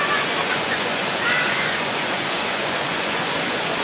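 Fast, brown floodwater from a breached river embankment rushing over the ground in a steady, heavy roar. Two brief high calls sound over it, about half a second and one and a half seconds in.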